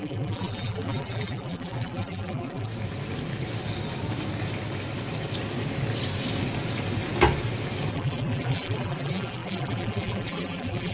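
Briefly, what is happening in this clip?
Bread-dough gulab jamun balls sizzling and bubbling as they deep-fry in hot oil in a kadhai on a lowered flame.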